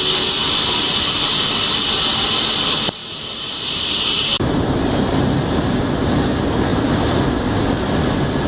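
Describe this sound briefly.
Steady, loud industrial noise from the hot metal re-ladling bay of a steel plant, as molten iron is handled and a hot metal car is moved on rails.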